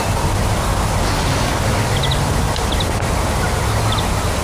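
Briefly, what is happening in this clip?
Small birds chirping in short high calls, one giving a quick run of ticks, over a low steady rumble.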